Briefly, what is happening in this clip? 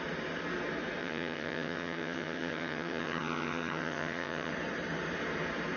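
Handheld gas torch burning with a steady, loud hiss as its flame heats a brass stove fuel tank for brazing.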